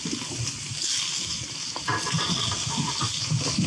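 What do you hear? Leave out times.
Meat sizzling and crackling on a hot grill, the sizzle described as grumbling.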